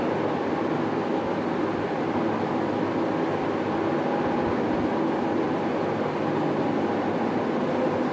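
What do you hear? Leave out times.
A steady, unchanging hum with a hiss over it, like a running machine.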